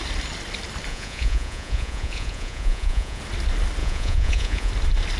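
Wind buffeting the camera microphone in gusts, strongest near the end, with faint splashing from a hooked salmon thrashing at the water's surface.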